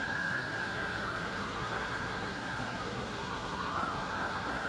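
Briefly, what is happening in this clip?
A distant emergency-vehicle siren wailing.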